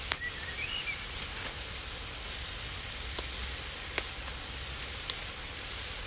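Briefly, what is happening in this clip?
Meat and vegetables sizzling on a hot saj, a steady hiss with scattered sharp pops, while songbirds chirp now and then.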